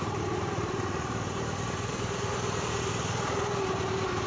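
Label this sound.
snowmobile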